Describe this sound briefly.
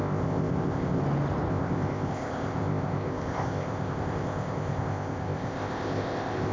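Steady low drone of a ship's diesel engines with an even, regular throb, heard from shore as a car ferry passes.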